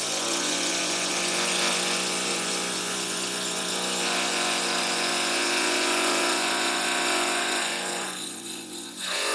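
Makita impact driver, powered by a Milwaukee M18 XC 5.0 Ah battery through an adapter, hammering steadily as it drives a 6-inch Spax screw into a timber: a long, slow drive for this battery-and-tool pairing. The sound wavers about eight and a half seconds in as the screw seats, then stops.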